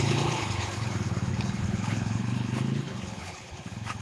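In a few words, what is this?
vehicle engine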